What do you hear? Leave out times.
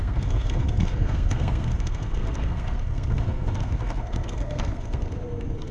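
Wind buffeting the microphone of a moving camera, a steady low rumble, with a faint thin whine that dips in pitch and comes back up a couple of times.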